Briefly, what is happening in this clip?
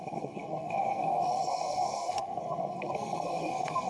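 Scuba diver's regulator breathing heard through an underwater camera housing.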